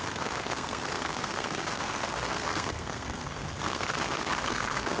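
Heavy rain falling steadily on wet concrete steps and grass, a dense even hiss.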